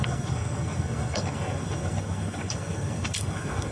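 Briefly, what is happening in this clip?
A person biting and chewing large macarons: scattered small crisp crunches of the shells and chewing sounds.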